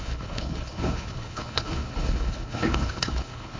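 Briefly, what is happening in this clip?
A kitten scuffling as it bats at and chews a cord on the floor: soft rustling and a few light, scattered clicks over a low rumble.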